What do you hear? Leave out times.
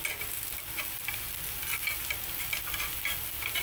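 Dosa sizzling with oil on a hot flat pan, a steady crackling hiss. A steel turner scrapes and clicks against the pan several times as it works under the edge to loosen the crisp dosa.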